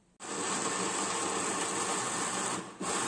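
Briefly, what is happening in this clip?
Electric mixer grinder (mixie) running with its lid on, grinding bananas, wheat flour and milk into a smooth batter.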